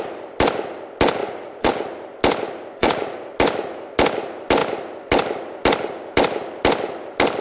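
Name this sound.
rifle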